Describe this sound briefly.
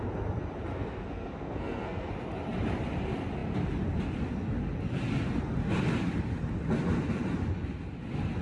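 2023 Kawasaki R211A subway car running through a tunnel, heard from inside the car: a steady rumble of wheels on rails.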